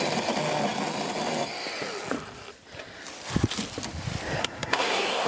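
Chainsaw cutting through brush and branches. Its motor drops off briefly about two and a half seconds in, then winds back up with a rising whine and cuts again.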